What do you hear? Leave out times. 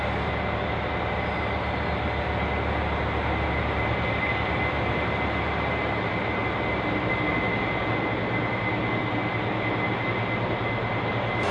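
Diesel train engines running steadily with a low drone.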